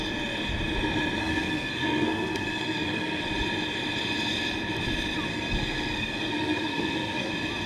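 7¼-inch gauge miniature live-steam locomotive running along the track, with a steady high-pitched squeal held over the running noise.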